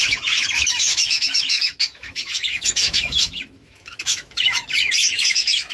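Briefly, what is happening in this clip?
A flock of budgerigars chattering and warbling in a dense, unbroken stream of chirps and squawks.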